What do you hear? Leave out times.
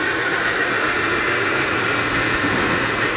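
High-speed rotary buffer with a foam pad running on its lowest setting, working cutting compound into boat paint.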